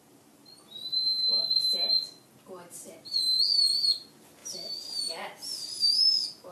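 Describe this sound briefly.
A person whistling.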